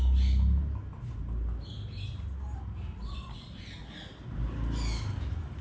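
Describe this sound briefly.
Phu Quoc Ridgeback puppies giving short, high squeaks and whines as they play.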